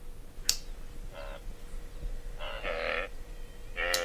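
A wildebeest herd calling, with three bleating, grunting calls. The last call, near the end, is the longest and loudest. A sharp click comes just under a second in.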